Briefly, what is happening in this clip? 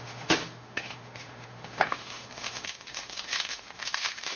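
Foil wrapper of a 2011-12 Panini Contenders hockey card pack crinkling and tearing as it is opened by hand, in repeated bursts, with a couple of sharp clicks along the way.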